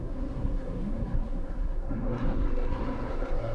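Maserati Ghibli S's twin-turbo V6 in sport mode, heard from inside the cabin, pulling hard under acceleration. The note rises steadily in pitch and gets louder a little under two and a half seconds in.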